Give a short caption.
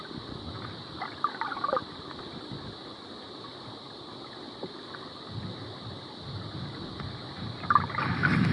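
Water heard through a camera held underwater: muffled sloshing and gurgling as bare feet move, over a steady high hiss.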